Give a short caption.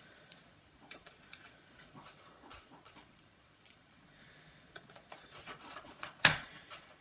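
Hands rubbing and pressing on the plastic underside of a Dell Latitude E6430 laptop as the bottom cover is fitted, with a few sharp plastic clicks.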